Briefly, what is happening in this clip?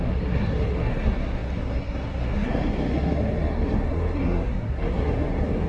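Honda CRF300L's single-cylinder four-stroke engine running under way.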